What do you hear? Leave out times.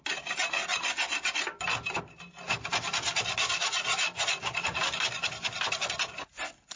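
QEP 6-inch steel flat margin trowel scraping dried, caked-on grass and dirt off the underside of a mower deck: a rough rasping in repeated strokes, with a few brief pauses between them.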